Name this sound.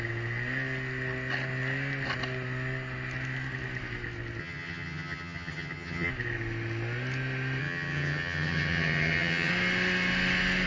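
snowmobile engine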